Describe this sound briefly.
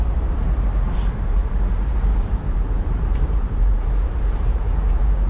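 Steady wind rumble on the microphone of a bicycle-mounted camera riding over brick paving, with city road traffic behind it.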